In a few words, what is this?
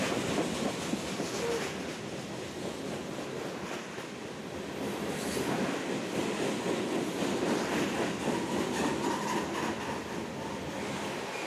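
freight train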